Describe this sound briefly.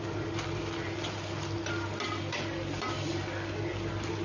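Metal spoon stirring semiya upma in an aluminium pan, scraping and clinking against the pan a handful of times over a faint sizzle. A steady low hum runs underneath.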